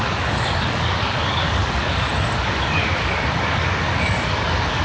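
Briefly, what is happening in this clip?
European robin singing faintly.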